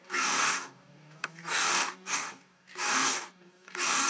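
Domestic electric sewing machine stitching a narrow double-folded hem in four short runs, stopping briefly between each as the fabric is guided.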